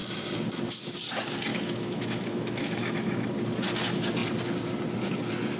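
Expanded polystyrene foam being scored with a hot-wire engraving tool and handled: a few short scratchy, rustling sounds, the loudest about a second in, over a steady low hum.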